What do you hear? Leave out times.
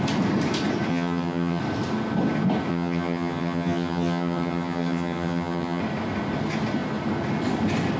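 Tram running, heard from inside the passenger car: a steady rumble of wheels on rails with scattered clicks and knocks and a faint steady high whine.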